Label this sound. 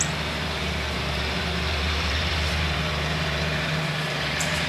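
machine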